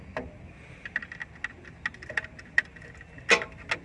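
Irregular small clicks and taps of a screwdriver and wire end working the screw terminals of a plastic voltage protection relay, with a sharper pair of clicks about three and a half seconds in.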